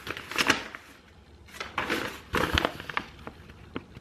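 A sheet of paper rustling and crinkling as it is unfolded and handled, in two spells of crackly rustling.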